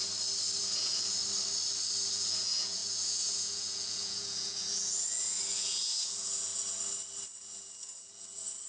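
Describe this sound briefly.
Tormek T7 wet sharpener's motor humming steadily while a Buck folding knife's edge is ground on the water-cooled stone, dressed to 1000 grit, making a hissing scrape.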